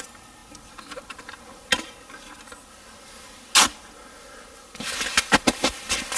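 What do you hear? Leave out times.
Snow shovel digging into packed snow: the blade scrapes and cuts, and chunks of snow are lifted and tossed, in irregular strokes.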